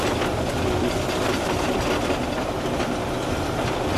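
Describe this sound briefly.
Cab noise of a 20-foot box truck on the road: a steady engine and road rumble with irregular rattles and clicks.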